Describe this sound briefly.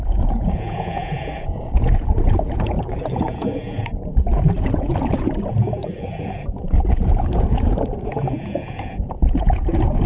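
Scuba diver breathing through an EXO-26 full-face mask underwater.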